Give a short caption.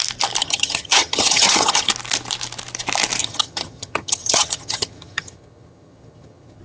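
A foil hockey-card pack wrapper is torn open and crinkled by hand, in rustling bursts. Sharp clicks and taps come between the bursts as the cards inside are slid and flicked through.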